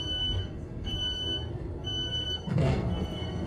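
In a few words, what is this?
train door beeper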